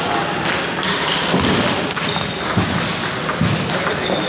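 Table tennis balls clicking off paddles and tables on several tables at once, with a few dull thuds and brief high squeaks over a background of voices, in a large, echoing sports hall.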